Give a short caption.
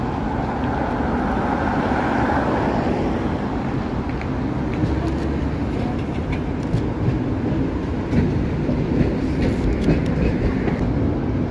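Vintage tram running along street track towards the listener.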